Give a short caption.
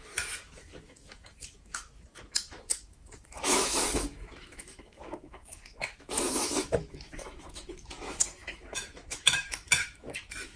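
Close-up eating sounds: chopsticks and skewers clicking against a plate and a grill tray, with chewing in between.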